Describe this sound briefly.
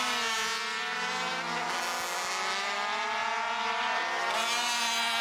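Several 50cc racing motorcycles at full throttle, their small engines revving high. Each engine's pitch climbs steadily and drops sharply at each upshift as the bikes accelerate past and pull away.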